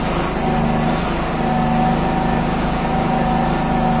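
A steady engine drone with a constant hum, holding the same level throughout.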